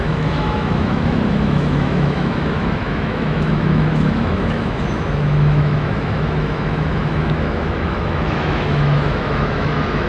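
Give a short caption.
Steady road traffic and city street noise, with a low hum that keeps breaking off and coming back.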